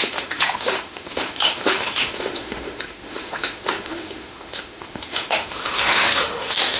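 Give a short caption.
Close-miked eating sounds: two people chewing and smacking their lips on fufu and ogbono soup with meat, a run of short, irregular wet clicks.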